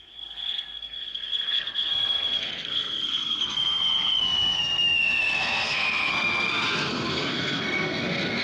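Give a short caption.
Handley Page HP115 research aircraft flying low past on approach, its single Bristol Siddeley Viper turbojet building to a peak and easing off.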